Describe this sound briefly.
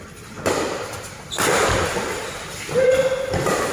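Badminton rackets striking a shuttlecock during a rally: about three sharp hits, echoing in a large hall.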